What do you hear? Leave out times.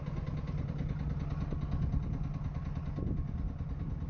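MAN 12.220 L2000 truck's six-cylinder diesel engine idling steadily, with an even low firing rhythm.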